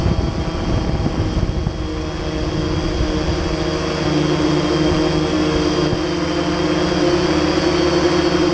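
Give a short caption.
A camera drone's electric motors and propellers hovering, heard close from the drone's own camera: a continuous hum of several pitched tones over a rushing noise, wavering slightly in pitch.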